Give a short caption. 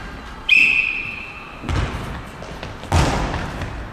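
Futnet ball being kicked and bouncing on a wooden sports-hall floor.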